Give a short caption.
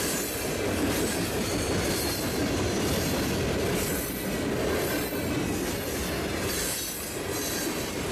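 A freight train rolling past close by, its wheels clicking rhythmically over the rail joints.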